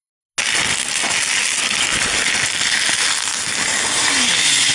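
Steak sizzling in a hot forged-iron Turk frying pan over a wood fire, with scattered spitting crackles. It starts abruptly about half a second in and grows louder near the end.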